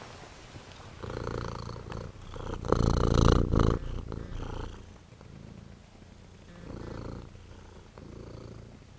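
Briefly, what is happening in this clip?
Domestic cat purring right at the microphone.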